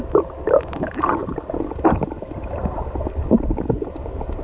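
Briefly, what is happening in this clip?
Muffled underwater sound at the camera: water sloshing and gurgling.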